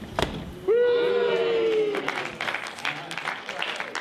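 A single slap of the inflatable beach ball, then an audience's drawn-out "ooh" of several voices held for about a second, followed by scattered clapping.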